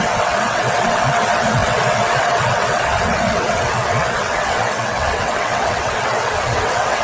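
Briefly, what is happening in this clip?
Steady background hiss of room tone, with no distinct sounds from the work.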